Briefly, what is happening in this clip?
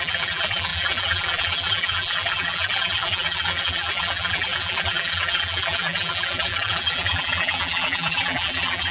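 Cammed 454 big-block V8 of a 1984 Chevy C30 dually pickup idling steadily, heard from behind at the exhaust tips.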